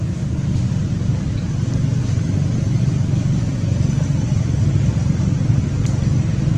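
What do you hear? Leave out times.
Steady low outdoor rumble with a faint hiss over it, with no distinct event standing out.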